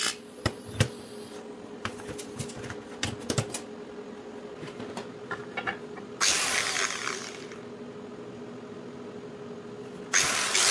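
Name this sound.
TIG welder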